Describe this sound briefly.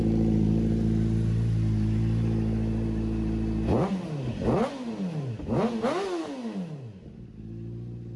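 2013 Honda CBR600RR's inline-four engine idling steadily.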